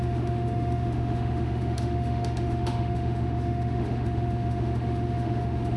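Steady electrical appliance hum with a constant thin tone over it, and a couple of faint light clicks about two and two and a half seconds in.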